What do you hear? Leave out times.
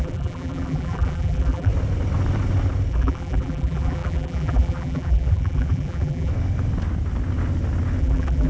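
Motorcycle engine running steadily at road speed, heard from on the bike along with wind and road noise.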